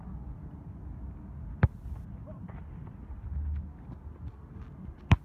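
A football kicked hard twice, about three and a half seconds apart: two sharp thuds, the first about one and a half seconds in and the second near the end. Low wind rumble on the microphone underneath.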